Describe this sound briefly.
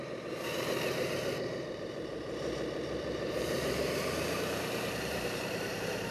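Simulated diesel engine sound from an RC construction model's sound kit. It revs up and down several times.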